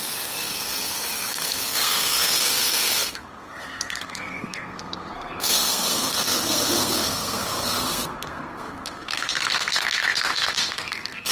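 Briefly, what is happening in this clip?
Aerosol spray paint cans hissing in three long bursts as paint is sprayed onto the water surface in a bucket to lay a pattern for hydro dipping.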